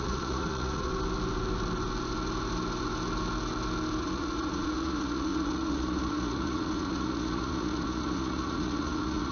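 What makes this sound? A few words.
electric motor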